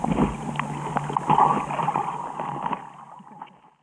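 Muffled water sound from a camera held underwater in a rock pool: small clicks and knocks with gurgling water movement, fading out about three seconds in.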